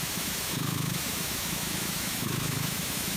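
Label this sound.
cat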